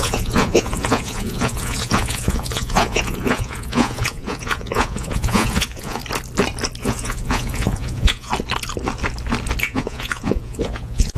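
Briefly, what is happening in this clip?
Close-miked eating of Chapagetti black-bean instant noodles: wet slurping of the noodles and chewing, with many small mouth clicks and smacks.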